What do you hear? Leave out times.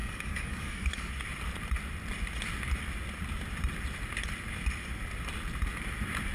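Long-track speed skate blades gliding and scraping on ice.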